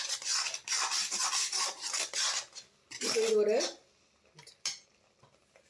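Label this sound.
spatula stirring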